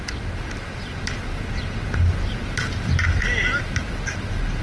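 A handful of short, sharp knocks and clicks, the loudest nearly three seconds in, over a steady low rumble.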